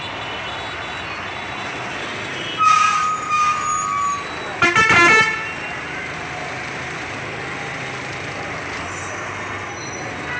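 Busy town street traffic with a bus moving slowly past close by. A vehicle horn toots about three seconds in, and a louder horn honk follows about five seconds in.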